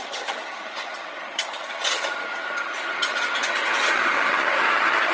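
Coins put one at a time into the coin slot of a coin-operated produce locker, heard as a handful of short metallic clicks in the first half. A rushing background noise swells over the last few seconds and is louder than the clicks.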